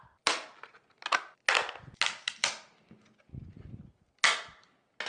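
Plastic case of a power bank cracking and snapping as it is pried apart with a metal scraper: about nine sharp snaps spread over a few seconds, as its clips give way.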